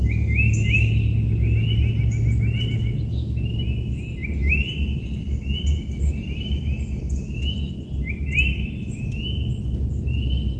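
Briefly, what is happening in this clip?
Wild birds calling continuously in woodland, a dense run of short, high, rising chirps with no pause, over a low steady rumble.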